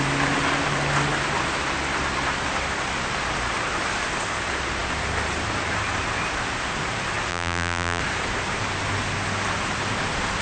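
Heavy rain falling steadily, an even hiss, with a low steady hum underneath.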